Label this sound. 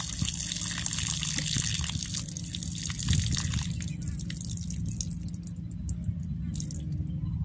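dripping water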